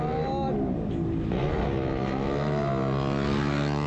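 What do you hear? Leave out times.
Motorcycle engine running while riding, its pitch rising and dipping with the throttle several times, over a steady rush of wind noise.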